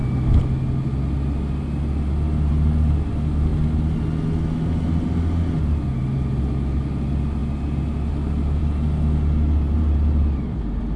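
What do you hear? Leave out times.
Dennis Dart single-deck bus's diesel engine pulling hard at speed, heard from inside the saloon.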